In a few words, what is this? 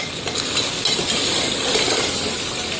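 frying food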